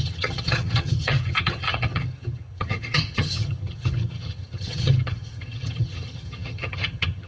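Small irregular clicks, taps and rustles of a gloved hand threading the hot-water supply hose's nut onto the faucet inlet by hand, over a low steady rumble.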